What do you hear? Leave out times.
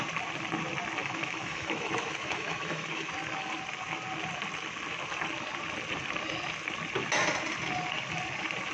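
Vegetable stew bubbling at a gentle boil in a stainless steel pot and stirred with a spoon.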